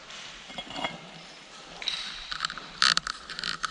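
Boots scuffing and shifting on loose rock rubble on a steep slope, with small scattered scrapes and clinks and a louder scrape about three seconds in.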